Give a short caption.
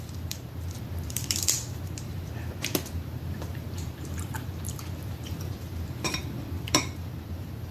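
Close-miked eating of snow crab and Dungeness crab: wet chewing and mouth smacking, with scattered sharp clicks and crackles throughout. A steady low hum sits underneath.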